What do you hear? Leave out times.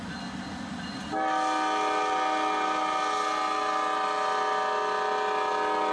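Norfolk Southern GE Dash 9-40CW diesel locomotive's multi-chime air horn sounding the grade-crossing signal as the train approaches the crossing: long, long, short, long, the last blast held longest. Between blasts the diesel engines and the rolling train rumble steadily.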